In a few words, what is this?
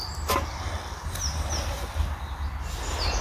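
water drip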